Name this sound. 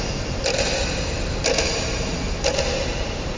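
clock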